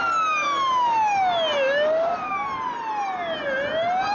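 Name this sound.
police siren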